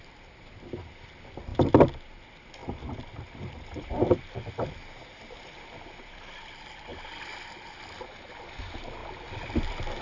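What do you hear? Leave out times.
Water sloshing and slapping against a plastic kayak hull under way in choppy water.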